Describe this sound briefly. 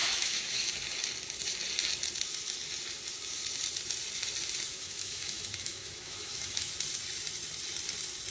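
Electric arc welding on a steel angle frame: the steady crackling sizzle of the arc.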